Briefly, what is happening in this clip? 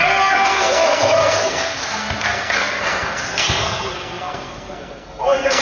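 Voices calling and shouting across a large, echoing sports hall during a basketball game, with a basketball being dribbled on the court.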